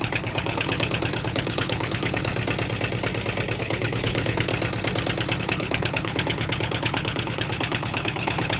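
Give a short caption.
The boat's deck-mounted engine, turning the propeller shaft through V-belts, running steadily under way with a fast, even beat.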